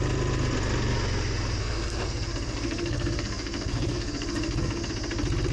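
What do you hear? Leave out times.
Mahindra 275 DI tractor's three-cylinder diesel engine running under load as it pulls a tine cultivator through the soil.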